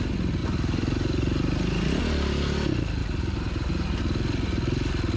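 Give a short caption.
2009 KTM 530 EXC dirt bike's single-cylinder four-stroke engine running hard while being ridden, its revs rising and falling over and over as the throttle is worked.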